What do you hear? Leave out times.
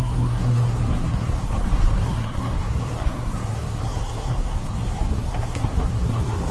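Steady low hum of a boat motor, with wind rumbling on the microphone underneath.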